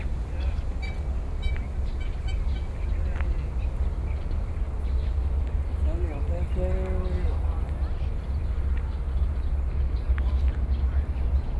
Weiwuying Metropolitan Park, Kaohsiung City - in the Park
Sparrows, Sitting in the Park, Birds singing, Traffic Sound